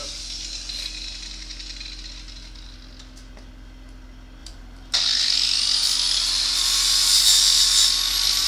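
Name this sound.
angle grinder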